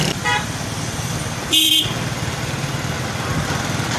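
Road traffic running with a steady low rumble. A brief faint vehicle horn toots about half a second in, and a louder, short horn toot comes about two seconds in.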